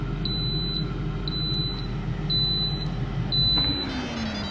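Instant Pot Duo Crisp beeping about once a second, high short beeps that signal the air-fry cycle has ended. Under the beeps the appliance hums steadily, and near the end a low tone falls in pitch as the air-fryer lid's fan winds down.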